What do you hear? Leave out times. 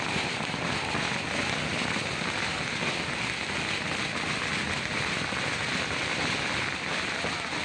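A large crowd cheering and screaming without a break, over a dense, steady crackling.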